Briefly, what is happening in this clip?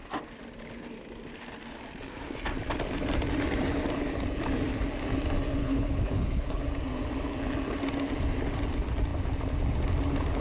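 Specialized Epic cross-country mountain bike rolling over a trail: a steady rumble of tyres and wind noise.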